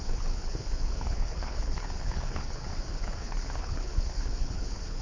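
Steady open-air ambience of a tennis court broadcast, a constant hiss with low rumble, with faint scattered short taps.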